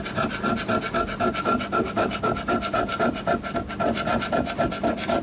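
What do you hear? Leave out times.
Hand scraper cutting the surface of an aluminium plate in rapid short strokes, a scratchy rasping.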